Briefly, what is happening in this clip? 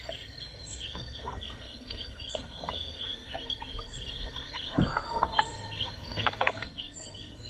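Night chorus of frogs and insects: a dense, rapid high pulsing trill over a steady high drone, with scattered lower calls.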